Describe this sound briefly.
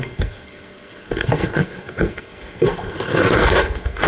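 A cat biting and tearing at the rim of a cardboard box.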